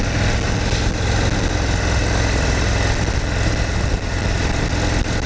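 Indian Super Chief Limited's Thunderstroke 116 V-twin running steadily at cruising speed, a low even note with no revving, under wind and road rush.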